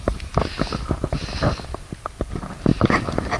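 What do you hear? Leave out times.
Footsteps and handling noise from a handheld camera carried on a walk: irregular clicks, knocks and rustles.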